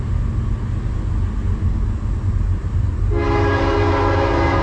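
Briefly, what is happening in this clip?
Train horn sounding over the steady rumble of a passing train.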